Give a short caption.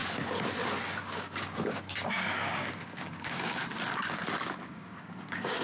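Trash being rummaged through in a dumpster: items rustling, knocking and clattering in irregular bursts, with a few sharp knocks.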